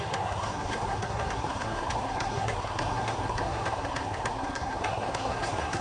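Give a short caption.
Royal Enfield Himalayan motorcycle engine running steadily under way, with scattered light ticks over the drone.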